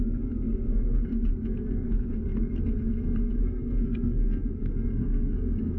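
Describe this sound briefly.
Steady, loud low rumble of a scooter on the move: wind and road noise together with the scooter running, plus small clicks and rattles.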